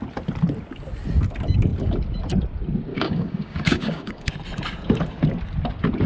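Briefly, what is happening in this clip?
Small waves lapping and slapping against a bass boat's hull, with scattered knocks, under a low rumble of wind on the microphone.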